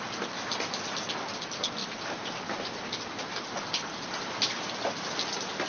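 Steady rain, with many separate drops ticking irregularly close by.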